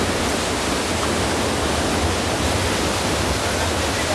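Rushing water, a steady even noise with no let-up.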